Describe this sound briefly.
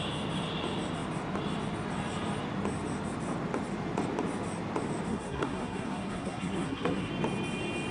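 Writing on the glass of an interactive touchscreen board: faint, irregular taps and light scratching as each word is written.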